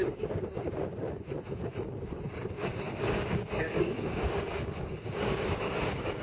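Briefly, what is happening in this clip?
Moving bus running steadily along a road, with engine drone and road noise, and wind on the microphone.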